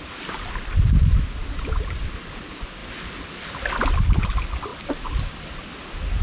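Shallow river water splashing and sloshing as a hooked chub is drawn in to the bank and reached for by hand. A few low rumbles on the microphone come and go, the strongest about a second in and about four seconds in, where the splashing is busiest.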